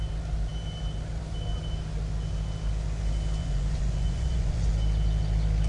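A vehicle's reversing alarm beeping steadily, one high beep a little more often than once a second, over a steady low rumble.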